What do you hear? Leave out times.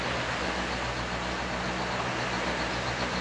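Neral–Matheran narrow-gauge toy train running, heard from aboard a coach: a steady diesel locomotive hum under the even noise of the wheels on the track.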